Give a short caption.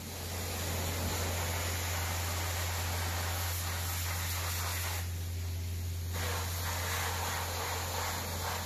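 High-pressure washer wand spraying water onto a muddy RC truck chassis: a steady, loud hiss of spray over a steady low hum.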